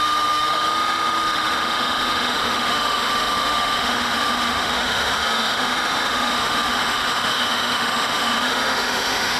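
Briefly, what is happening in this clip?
EMAX 2204 brushless outrunner motor spinning steadily at low throttle with a steady whine, while a blade is held against its spinning bell to shave off aluminum and balance a bell knocked out of balance by crashes.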